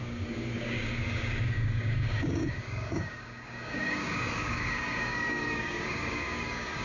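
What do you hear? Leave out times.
DeWalt polisher compounding the boat's gel coat.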